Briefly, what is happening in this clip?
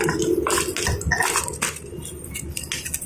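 Irregular metal clicks and scrapes as a flathead screwdriver pries at a drive-shaft CV joint and the joint's parts are worked apart by hand.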